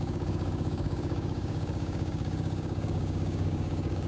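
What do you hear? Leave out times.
Small boat engine running steadily at a constant speed close by, a fast, even throb.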